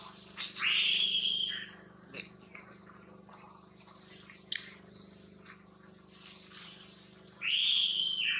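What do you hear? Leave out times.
High-pitched animal calls outdoors.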